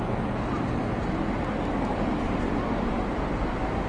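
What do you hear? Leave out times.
Boeing 777-300ER's GE90-115B turbofan engines running steadily at low taxi thrust, an even jet rumble as the airliner turns onto the runway.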